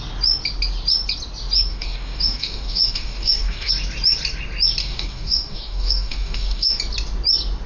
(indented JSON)
{
  "title": "Schönhausen (Elbe), station - walking around",
  "date": "2012-05-19 16:25:00",
  "description": "walking around the abandoned main station of Schönhausen. the station is functional, a regional train stops every 2 hours, but the station building is long closed and in a bad shape. the overall atmosphere ist interesting, high speed ICE trains to and from Berlin passing frequently, in between its quiet and deserted. a black redstart complains about my presence.\n(tech: SD702, DPA4060 binaural)",
  "latitude": "52.59",
  "longitude": "12.04",
  "altitude": "31",
  "timezone": "Europe/Berlin"
}